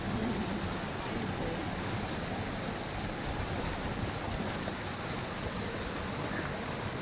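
Mountain stream rushing over boulders in a small cascade, a loud, steady noise of falling and churning water.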